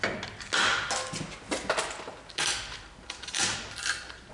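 Plastic packing straps being cut and snapping loose around a foam wrap: a series of sharp snaps, each trailing off in a short rustle, the loudest about a second in.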